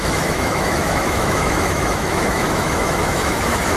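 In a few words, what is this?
rain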